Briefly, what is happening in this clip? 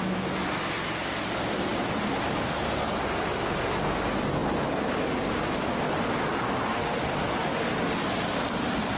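Loud, steady rushing noise of wind buffeting the microphone, mixed with vehicles passing on a hail-slushed highway.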